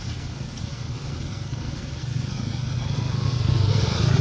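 A motor vehicle engine running off-screen, a low steady hum that grows steadily louder through the second half as it draws nearer.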